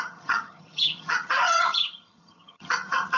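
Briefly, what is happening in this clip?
Domestic hen cackling 'petok-petok'.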